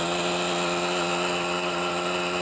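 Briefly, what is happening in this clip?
Hand-built miniature steam engine running fast and steadily: a high mechanical buzz with a steady hiss above it. It is warmed up and running without a load. Its pitch dips briefly a couple of times.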